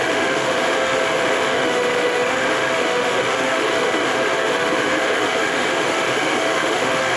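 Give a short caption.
Horizontal metal-cutting band saw running with its blade cutting into the steel and copper of an electric motor's stator.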